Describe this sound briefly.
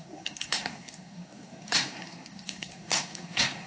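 Wood fire crackling in a stove: irregular sharp pops and snaps, a few of them loud, over a steady low hum.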